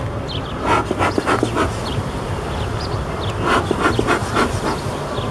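Honeybees buzzing over an open hive, with two short runs of puffs from a bellows smoker, about half a second in and again about three and a half seconds in.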